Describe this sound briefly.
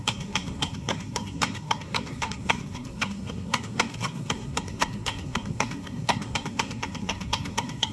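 Magnetic aquarium glass cleaner with a razor blade attachment scraping algae off the inside of the tank glass.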